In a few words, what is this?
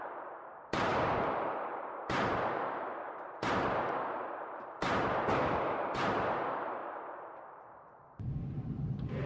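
pistol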